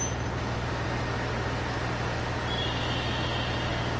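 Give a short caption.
Diesel engine of an ET122 railcar running steadily at the platform, a constant low hum.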